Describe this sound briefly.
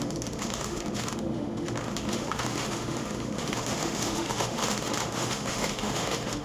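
Small clear plastic bags of diamond-painting drills crinkling and rustling as they are handled and set down on a table, with small clicks throughout, over a steady low hum.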